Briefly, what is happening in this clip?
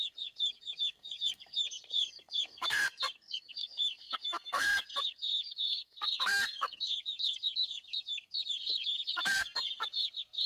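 Domestic chicks peeping continuously in a rapid, high-pitched chorus.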